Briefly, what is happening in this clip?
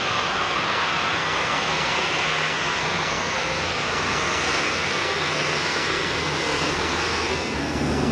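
Boeing 787-9 Dreamliner's jet engines running at taxi power: a steady rush with a faint whine.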